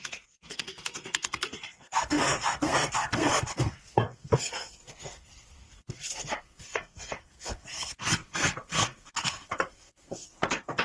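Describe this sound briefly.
Hand chisel being struck with a mallet to chop into a wooden board: many sharp knocks at an uneven pace.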